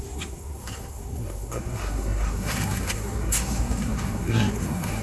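Mouth sounds of eating crispy fried chicken: biting and chewing, with a few sharp clicks. From about halfway a low steady hum joins in.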